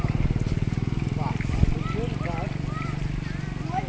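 A small engine running steadily with a rapid low throb, and a single sharp knock about two seconds in.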